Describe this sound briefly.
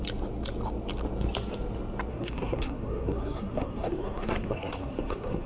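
Close-miked chewing and crunching of spicy braised chicken and duck offal (feet, gizzards, gristle), with many sharp, irregular clicks throughout.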